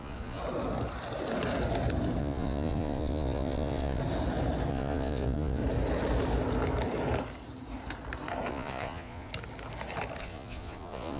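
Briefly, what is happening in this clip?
HO-scale model train rolling along the track, heard from a small camera riding on a car: a steady rumble with light clicks from the wheels on the rails.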